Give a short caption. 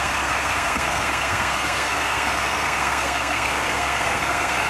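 A train running along the track, heard from inside the driver's cab: a steady mix of engine hum and running noise.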